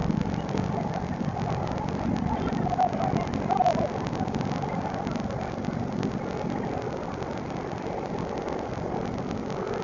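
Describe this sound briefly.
Motorcycle riding at low speed: steady engine and road noise picked up by a camera mounted on the bike, with other motorcycles running close ahead.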